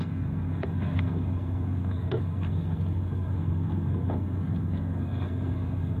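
A steady low engine hum, with a few light knocks on the plastic kayak, the loudest about two seconds in.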